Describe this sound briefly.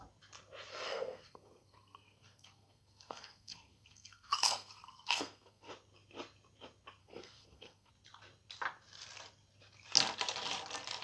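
Close-up eating sounds: crisp fried papad crunching between the teeth in irregular bouts, with softer chewing of rice and curry in between.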